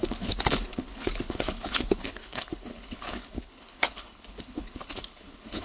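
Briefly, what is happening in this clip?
Knobby rear tyre of a Motobecane Fantom Cross cyclocross bike rolling over loose gravel and dirt.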